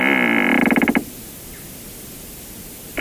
In the Eucalyptus stand
Eucalyptus trees rub together in the wind